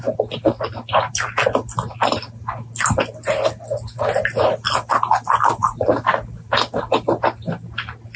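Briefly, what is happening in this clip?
Close-up chewing of a mouthful of spicy apple snail salad: a dense, irregular run of short clicks and crunches.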